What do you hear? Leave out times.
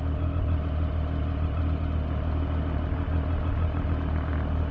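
Motorcycle engine idling, a steady low even hum.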